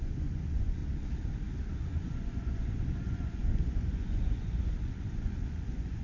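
Steady low outdoor rumble, fluctuating but with no distinct events.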